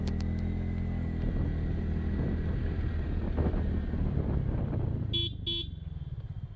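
A small two-wheeler engine running as it is ridden at low speed, with two short horn beeps about five seconds in. After the beeps the engine settles into a quieter, even putter.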